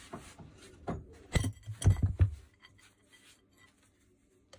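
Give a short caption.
Metal clinks, scrapes and knocks of a hex key turning the bolts that hold the barrel on a Makita HM1307C demolition hammer, in irregular bursts with pauses and a few louder knocks.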